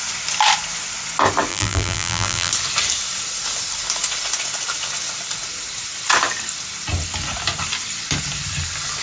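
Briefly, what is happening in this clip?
Plantain slices frying in shallow oil in a pan, with a steady sizzle, and a wire skimmer clicking and scraping against the pan as the slices are lifted out.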